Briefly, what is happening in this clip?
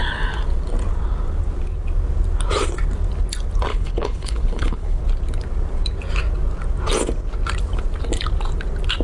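Close-miked chewing, biting and wet lip-smacking of a person eating braised beef bone marrow and shank meat, with many short mouth clicks over a steady low hum.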